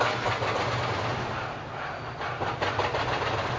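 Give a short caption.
SY-class 2-8-2 steam locomotive hauling loaded coal wagons up an incline.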